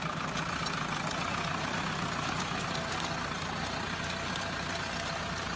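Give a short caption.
100 hp four-wheel-drive tractor's diesel engine running steadily under load while it pulls a rotary tiller through dry field stubble, with the steady hum and churn of the working tractor.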